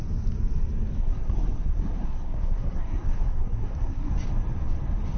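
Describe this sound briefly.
Steady low rumble of road and wind noise inside a moving car with a side window down.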